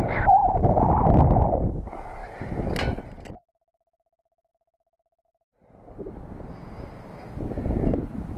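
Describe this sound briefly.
Wind buffeting a head-mounted camera's microphone high on a steel lattice tower, a dense rushing noise.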